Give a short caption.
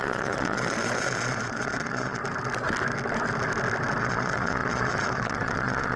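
Riding noise from a bicycle, picked up by a camera mounted on the front fork.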